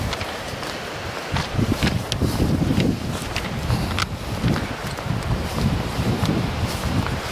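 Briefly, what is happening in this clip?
Footsteps swishing and crunching through tall dry grass, with gusty wind noise on the microphone.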